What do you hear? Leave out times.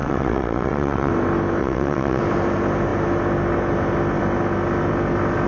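Car driving along a highway, heard from inside the cabin.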